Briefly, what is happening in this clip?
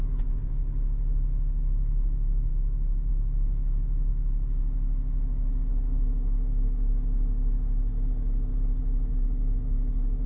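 The diesel engine of a 2003 Western Star quad-axle dump truck idling steadily.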